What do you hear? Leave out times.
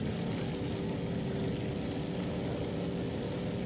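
Several riding lawn mowers' small engines running together in a steady drone, their pitch drifting up and down a little as they drive.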